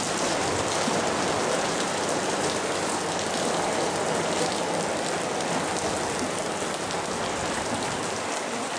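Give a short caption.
Steady rain from a monsoon thunderstorm pattering on a swimming pool and its concrete deck.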